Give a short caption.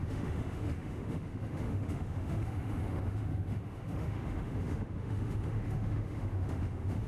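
Loaded container freight train rolling past, its flat wagons' wheels running on the rails with a steady low rumble.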